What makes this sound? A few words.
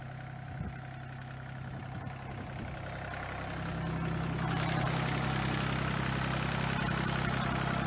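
diesel engine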